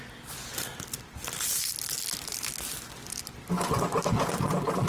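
Rustling and crinkling of the nylon harness fabric being shifted at the machine, then about three and a half seconds in a Techsew heavy-duty sewing machine starts and runs steadily, a constant hum with a regular rapid beat of needle strokes through the webbing.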